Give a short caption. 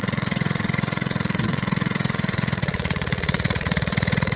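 Troy-Bilt rear-tine tiller's single-cylinder gasoline engine just after starting.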